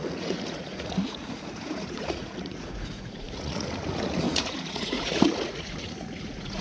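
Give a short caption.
Wind rumbling unevenly on the microphone over the steady wash of the sea, with a few brief knocks.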